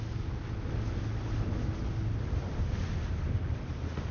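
Wind buffeting the microphone over choppy water, with the steady low hum of a motorboat's engine running underneath.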